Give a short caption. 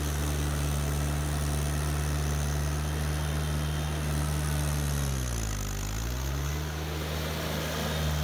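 MultiOne 8 Series mini loader's engine running steadily as the tracked loader drives.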